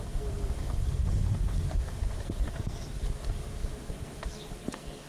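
Handling noise from a rod and reel held in a small boat: a low rumble with a handful of sharp, separate clicks and knocks.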